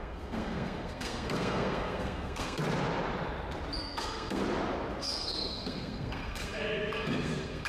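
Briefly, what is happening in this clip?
Squash ball being struck by racquets and smacking off the court walls during a rally.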